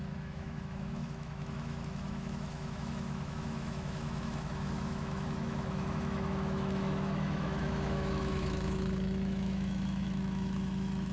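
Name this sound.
riding mower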